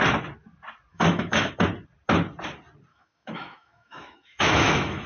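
A string of sudden knocks and thuds: one at the start, four in quick succession from about one to two and a half seconds in, and the loudest near the end, each dying away quickly.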